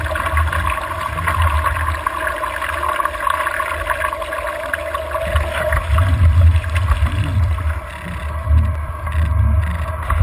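Water rushing past a hydrofoiling single-handed sailing dinghy as it sails, heard from a camera mounted on the boat. A steady hum runs under the rush, and uneven gusts of wind hit the microphone.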